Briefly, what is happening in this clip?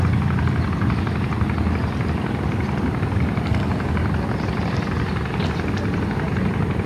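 Boat engine running steadily, a low drone with no change in speed.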